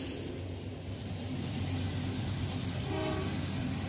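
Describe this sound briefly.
Diesel freight locomotive's multi-tone air horn blowing two long blasts, a short one and a final long one, the long-long-short-long signal for a grade crossing, over the steady rumble and wheel clatter of freight cars rolling past on the rails.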